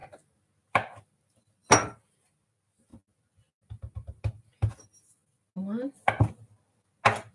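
A kitchen knife chopping soft potato gnocchi dough on a floured work surface, the blade knocking down in single strokes about a second apart, with a quick run of several knocks about four seconds in.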